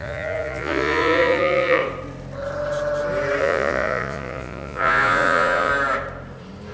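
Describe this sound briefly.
Young lambs bleating, about ten high, quavering calls from several animals, some overlapping, over a faint steady low hum.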